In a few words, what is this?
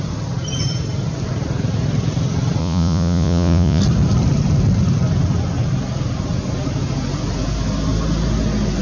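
background rumble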